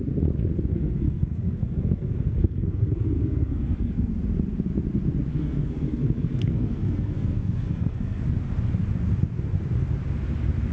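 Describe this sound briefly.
Deep, steady rumble of a Falcon 9 rocket's nine Merlin first-stage engines heard from the ground as it climbs away, mixed with wind noise on the microphone.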